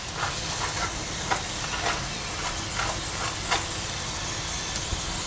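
Naan frying in a nonstick pan over a gas flame: faint steady sizzling over a low steady rumble, with several brief soft rubbing sounds as garlic oil is spread over the bread by hand.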